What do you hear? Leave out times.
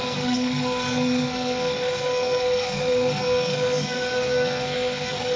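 CNC wood router's spindle running with a steady high whine while its bit carves a relief into a wooden panel, the rasp of the cutter in the wood underneath.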